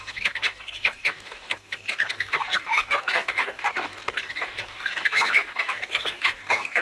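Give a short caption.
A pack of African wild dogs twittering.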